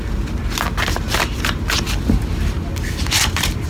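A deck of cards being shuffled and handled by hand: soft, irregular slides and light clicks of card against card.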